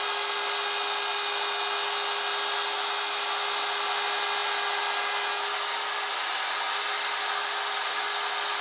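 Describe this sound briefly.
DeWalt DW618 router switched on.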